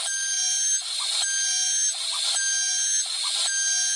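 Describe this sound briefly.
An 800-watt CNC router spindle spins a carbide end mill through aluminium plate, giving a high-pitched machining whine and screech.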